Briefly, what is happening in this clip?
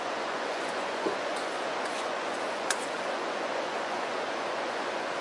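A steady hiss.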